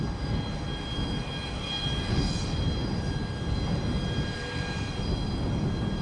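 Antonov An-225 Mriya's six turbofan engines running at taxi power: a steady rumble with a high, even whine from the engines.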